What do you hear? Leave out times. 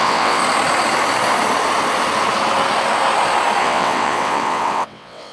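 A Class 170 Turbostar diesel unit running through with a steady rush of wheel and engine noise.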